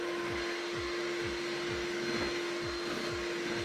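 Handheld electric mixer running steadily as it beats egg whites with caster sugar in a bowl, a whirring motor with a steady hum.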